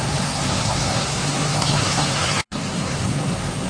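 Medu vada batter frying in a pan of hot oil: a steady sizzle, broken off for a moment about two-thirds of the way through.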